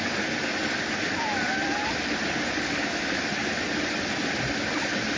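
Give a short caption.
Steady rush of shallow water running over stone. A few short, faint chirps come and go over it, about three or four in all.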